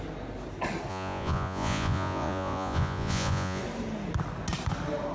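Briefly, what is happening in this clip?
Sharp slaps of a volleyball being struck and bouncing, about eighteen at irregular intervals, some in quick pairs, over a constant murmur of crowd voices in a hall.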